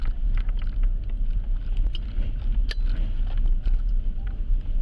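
Inside a vehicle's cab on a dirt track: a steady low engine and road rumble, with small items rattling and clicking and one sharp knock about three seconds in.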